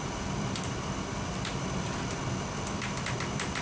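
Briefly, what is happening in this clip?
Pages of a large hardcover art book being turned by hand: sharp paper clicks and snaps.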